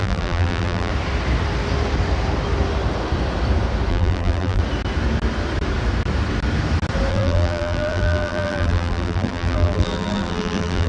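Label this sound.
traffic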